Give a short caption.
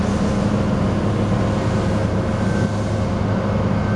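Terex Fuchs MHL340 material handler running steadily under load, its diesel engine and hydraulics working as the boom is lowered and folded back up. A constant low hum with a thin steady whine over it, and short hissing bursts now and then.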